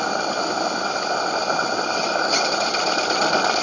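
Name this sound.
gas burner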